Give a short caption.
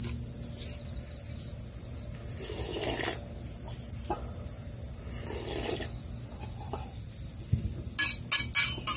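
A steady chorus of crickets and other insects chirring.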